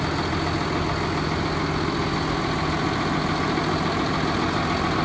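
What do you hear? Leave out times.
John Deere 7530 tractor's 6.8-litre six-cylinder diesel engine idling steadily.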